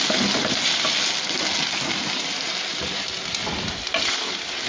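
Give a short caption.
Meat and vegetables sizzling as they fry in a metal pan on a gas flame, stirred with a wooden spatula that scrapes and taps the pan.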